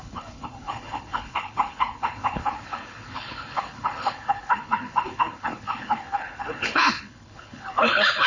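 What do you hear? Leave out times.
Chickens clucking, a run of short rapid calls, with a couple of sharp knocks early on.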